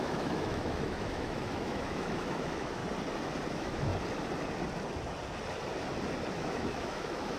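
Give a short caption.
River water rushing over a low rock ledge in a small rapid.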